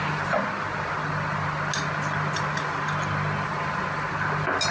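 Light clinks of glass and steel kitchenware, a few scattered taps with a louder cluster near the end, over a steady low hum.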